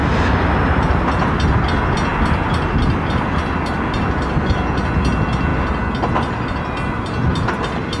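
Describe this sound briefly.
Union Pacific diesel freight train approaching, its locomotive engines and wheels rumbling steadily, while a railroad crossing bell dings over and over.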